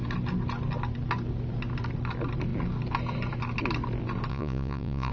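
Simplex 2099 fire alarm pull station being handled and closed up: a run of small clicks, taps and clinks, over a steady low hum.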